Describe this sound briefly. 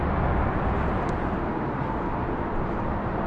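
Jet airliner at takeoff power rolling and climbing away.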